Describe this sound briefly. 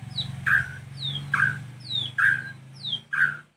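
White-rumped shama calling.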